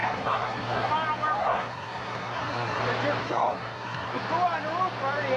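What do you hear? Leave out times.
Fire engine running steadily, pumping water to hose lines.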